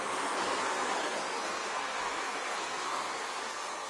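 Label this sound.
waves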